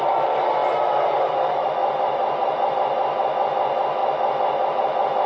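MTH Premier FT diesel model locomotives running, their onboard diesel-engine sound playing as a steady rumble, with a regular low pulse underneath.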